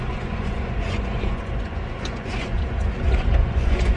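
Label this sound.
vehicle rumble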